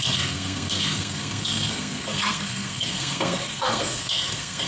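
Food frying in oil in a black wok, with a steady sizzle, while a metal spatula stirs it and scrapes the pan in short strokes every half second to second.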